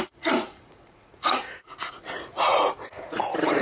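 Dog growling in short bursts, about five, the last one longer, during rough play between a Siberian husky and a small dog.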